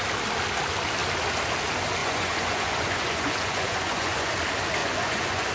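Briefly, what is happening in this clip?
Water running over stones in a small garden cascade, a steady rushing.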